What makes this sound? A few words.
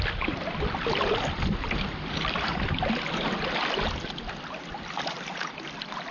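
wind and water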